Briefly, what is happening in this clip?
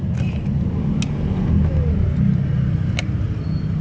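Plastic dye bottles crackling and clicking as they are handled and squeezed, over a steady low rumble.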